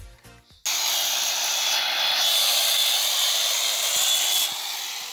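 Corded Metro electric chainsaw running at full speed with a steady high whine, its chain cutting into a log. It starts suddenly about a second in and eases off somewhat near the end.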